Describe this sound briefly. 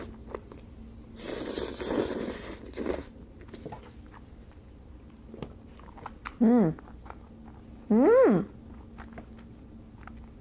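Mouth sounds of eating creamy malfaldine pasta.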